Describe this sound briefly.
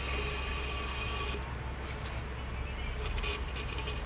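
Aerosol cleaner hissing through a red extension straw into a plastic brake fluid reservoir, in a few long sprays with short breaks, as the solvent flushes dirt from inside the reservoir.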